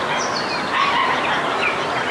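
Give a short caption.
Birds calling: a steady scatter of short chirps.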